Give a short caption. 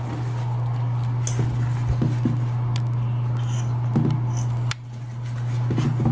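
Steady low hum, with scattered small clicks and scratches as a chinchilla shifts about inside a plastic hideout on a tile floor.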